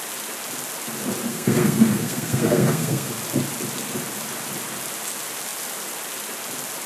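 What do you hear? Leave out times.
Thunderstorm: steady rain falling.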